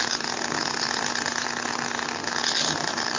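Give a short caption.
CO2-shielded MIG welding arc crackling steadily as a bead is laid on a steel axle housing.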